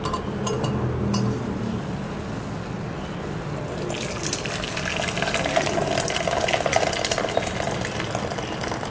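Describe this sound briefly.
A few sharp clinks of glass or crockery.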